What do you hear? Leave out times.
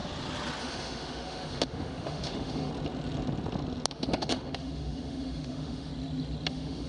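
Wind rushing over a bike-mounted camera's microphone and tyre rumble on asphalt as a road bike descends at speed, with a couple of short knocks from bumps in the road.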